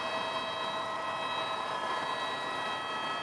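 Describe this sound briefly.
Helicopter in cruising flight, heard from inside the cabin: steady rotor and engine noise with several constant high-pitched turbine whines.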